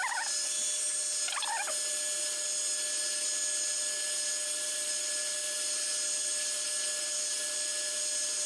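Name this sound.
hair dryer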